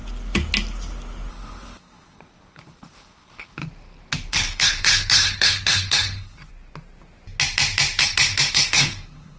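Hammer tapping on a short length of plastic pipe held over a drill press's quill return spring housing, driving it off its shaft: a run of about eight sharp taps about four and a half seconds in, then a quicker run of about ten near eight seconds. A few faint clicks come before the taps.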